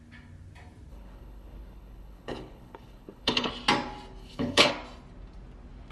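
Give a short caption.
Glass shelf pane of an IKEA VITTSJÖ shelf unit clinking and knocking against its metal frame as it is fitted into place. There are several sharp, ringing clinks.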